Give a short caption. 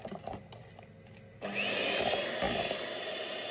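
Electric mixer whipping cold milk with a powdered dessert mix, running steadily.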